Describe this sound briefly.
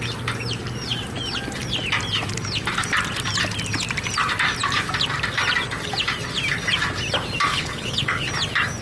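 A flock of ducklings peeping over and over, many short high chirps that mostly fall in pitch, overlapping with no break.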